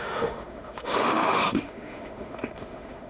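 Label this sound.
eating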